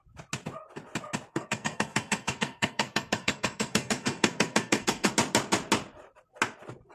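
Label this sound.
hammer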